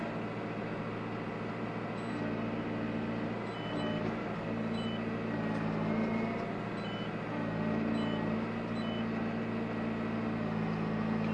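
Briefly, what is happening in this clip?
Tractor engine running steadily under load while driving a Kuhn GA 13131 four-rotor hay rake.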